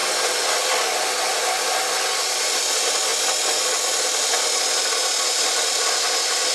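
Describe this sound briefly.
Ridgid 14-inch abrasive cut-off saw grinding through quarter-inch steel angle iron: a loud, steady, harsh grinding of the abrasive wheel against the steel, as the saw struggles through the thick stock.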